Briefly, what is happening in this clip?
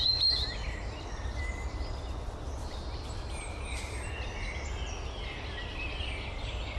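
Birds chirping, in three short spells of quick high calls, over a steady low rumble of background noise.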